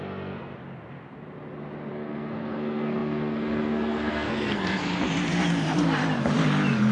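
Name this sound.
race car engine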